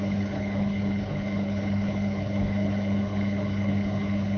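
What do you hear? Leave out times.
Electric potter's wheel running with a steady motor hum.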